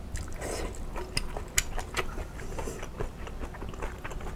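Close-miked chewing of spicy instant ramyeon, heard as many small irregular wet mouth clicks and smacks with a few soft noisy swells.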